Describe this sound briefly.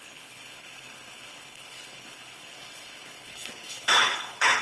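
Low, steady sizzle of spinach and potato cubes frying in a pan.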